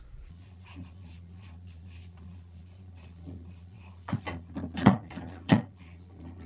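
Soft handling noise of gel-coated hair being worked through with hands and a styling brush over a low steady hum. Three short, sharp knocks or clacks come between about four and five and a half seconds in, the middle one loudest.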